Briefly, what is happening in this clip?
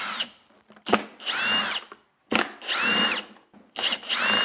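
Cordless RIDGID drill/driver backing out screws from a shop vac's plastic motor housing, in about a dozen short runs. Each run is a whine that rises and falls, with short pauses between them as the bit moves from screw to screw.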